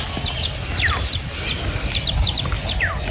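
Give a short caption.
Birds calling.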